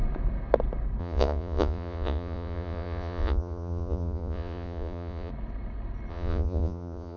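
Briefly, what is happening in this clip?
Car cabin noise while driving: a steady low rumble of engine and tyres on the road, with scattered sharp clicks and knocks from the car.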